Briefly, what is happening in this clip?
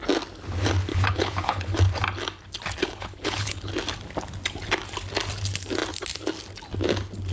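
Close-up crunchy chewing of a mouthful of som tam, crisp shredded green papaya and raw vegetables, with many quick crunches and bites.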